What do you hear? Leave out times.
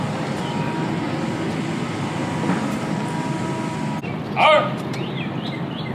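Outdoor ambience of a hushed crowd with bird chirps, broken by a few sharp clicks from the ceremonial guards' heel clicks and rifle handling during the changing of the guard.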